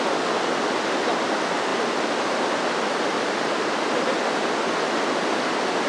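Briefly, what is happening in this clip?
Shallow, rocky river running: a steady, even rush of flowing water that holds the same level throughout.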